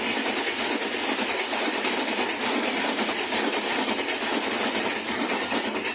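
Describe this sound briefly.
WDG4 diesel locomotive passing close by.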